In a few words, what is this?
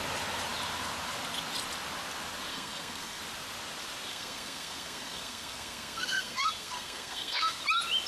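puppy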